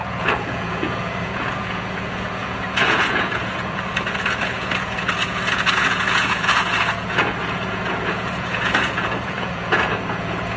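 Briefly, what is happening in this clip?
Excavator grapple crushing a pile of wooden pallets: wood cracking and splintering in irregular bursts over the steady run of the machine's diesel engine.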